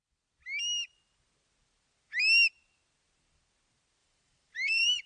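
Eurasian stone-curlew calling three times, each a whistled call about half a second long that rises in pitch and then holds, a couple of seconds apart.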